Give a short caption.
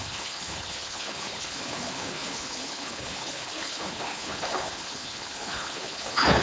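Food frying in oil in a pan on a gas stove: a steady sizzle throughout.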